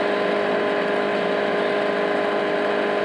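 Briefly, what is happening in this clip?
A steady electrical hum made of several constant tones, unchanging throughout, with no distinct stirring or scraping sounds.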